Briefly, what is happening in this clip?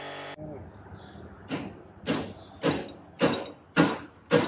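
A steady hum that cuts off abruptly.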